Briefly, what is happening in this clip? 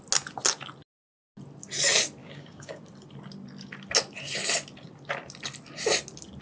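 Close-up eating of black bean noodles: repeated loud slurps as strands are sucked in, with wet chewing and small mouth clicks between them. The sound drops out for a moment at a few edits.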